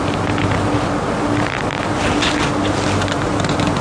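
A steady low buzz or hum with scattered short clicks and crackles, busiest about halfway through.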